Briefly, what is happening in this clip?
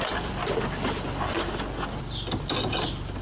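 Scattered clicks and knocks of plastic interior trim as a Mazda Miata's center console is unscrewed and lifted out.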